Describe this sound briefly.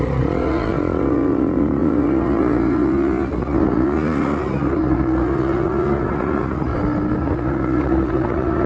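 Bajaj Pulsar NS200's single-cylinder engine through a custom exhaust, pulling away and shifting up through the low gears.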